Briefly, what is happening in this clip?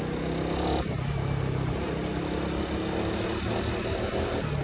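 Suzuki Raider R150's single-cylinder engine running under way, heard from the rider's seat with wind on the microphone.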